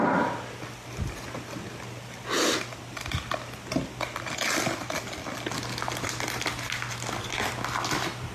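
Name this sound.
card pack wrapper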